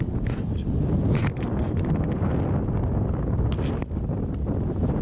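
Wind buffeting the microphone of a camera mounted on a moving recumbent trike: a steady low rumble with scattered light clicks.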